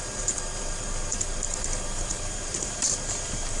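Typing on a computer keyboard: a few scattered keystroke clicks, the sharpest about three seconds in.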